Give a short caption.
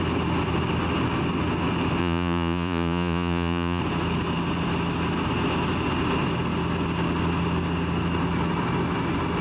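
Cabin noise of a De Havilland Dash 8 Q400 turboprop climbing after takeoff: a steady propeller drone with a deep hum and a few held tones above it.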